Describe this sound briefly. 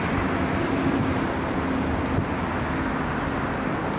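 Steady road traffic noise mixed with the continuous rumble and light rattle of a wheelchair rolling over sidewalk paving.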